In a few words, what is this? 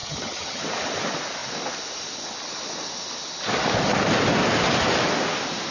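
ocean waves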